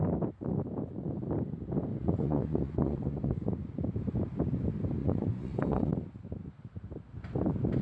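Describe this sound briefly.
Wind buffeting the microphone, a loud, uneven low rumble that comes in gusts.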